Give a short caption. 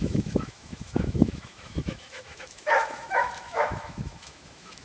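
Dogs tearing and chewing at a raw deer carcass.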